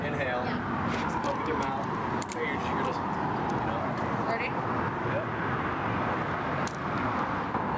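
Steady outdoor urban ambience with traffic noise, faint background voices and a few short sharp clicks, one of them near the end.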